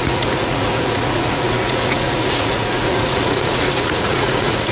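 Red Prismacolor Col-Erase colored pencil drawing on mixed-media sketchbook paper: faint, irregular scratching of short pencil strokes.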